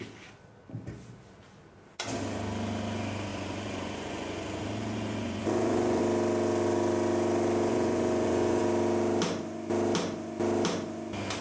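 Hydraulic pump motor of a universal testing machine starting suddenly with a steady electric hum, then running louder about three seconds later as load is applied. Near the end come three sharp cracks, as the high-carbon steel specimen gives way in double shear.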